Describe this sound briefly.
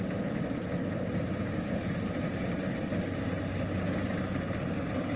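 Kubota DC70 combine harvester's diesel engine running steadily as the machine harvests rice, a constant low drone with a hum.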